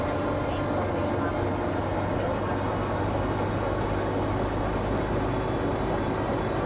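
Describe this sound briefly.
Vintage bus engine running steadily as the bus drives along, a low drone with a fainter whine that slowly rises and falls in pitch.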